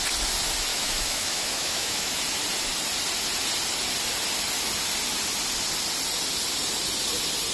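Steady rushing of a waterfall heard through the forest, an even unbroken hiss.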